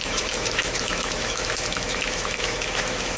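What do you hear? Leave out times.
Cats licking and chewing a treat held out in a hand: faint wet clicks and smacks, a few sharper ones now and then, over a faint steady hum.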